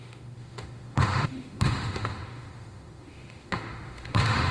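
Four sharp impacts echoing around a gymnasium, coming in two pairs with the hits in each pair about half a second apart; the third impact is the weakest.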